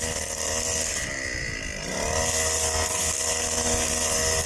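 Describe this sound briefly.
Petrol string trimmer running at high revs, its line cutting grass with a steady high hiss over the engine note.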